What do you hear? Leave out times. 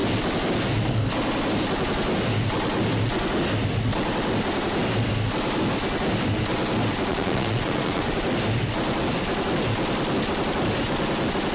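M240B 7.62 mm machine guns firing in rapid bursts, one after another with hardly a pause.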